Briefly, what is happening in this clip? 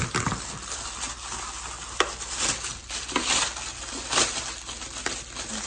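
Plastic packaging rustling and crinkling as gifts are unwrapped, with scattered light clicks and taps of plastic fidget toys being handled.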